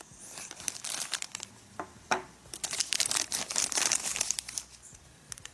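Thin clear plastic packaging bag crinkling as it is cut with scissors and pulled off a small plastic toy part, a dense crackle with sharp clicks, loudest past the middle. A few light clicks of plastic parts near the end.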